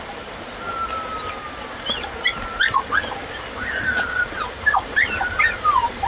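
A dog whining faintly: a run of high, drawn-out whines and short yelps, some falling in pitch.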